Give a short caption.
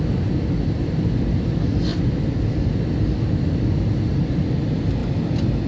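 Airbus A321 cabin noise on final approach: its jet engines and the rushing airflow make a steady, mostly deep noise, with a faint high whine above it and a few soft ticks.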